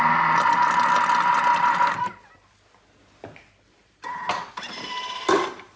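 Thermomix food processor motor running with a steady whine as its blade mixes frozen herbs into a creamy dip, cutting off suddenly about two seconds in. A few short clicks and knocks follow near the end.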